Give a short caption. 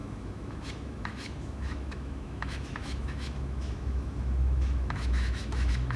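Soft pastel stick scratching and rubbing on paper in short, repeated strokes.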